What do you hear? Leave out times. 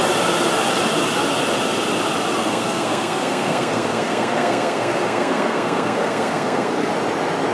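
Electric commuter train braking to a stop at a station platform.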